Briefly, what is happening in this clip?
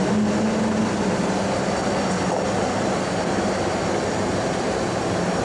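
A steady mechanical hum over an even hiss.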